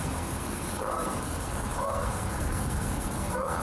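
A dog barking three times, in short single barks.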